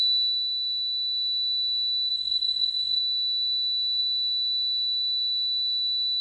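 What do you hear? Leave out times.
Loud bars-and-tone test signal from a videotape: one steady, unwavering high-pitched sine tone.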